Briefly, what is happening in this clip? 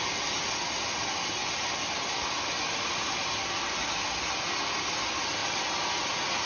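Homemade sawmill's blade cutting lengthwise through an old coconut-palm (glugu) log, a steady, loud sawing noise with the machine running under load.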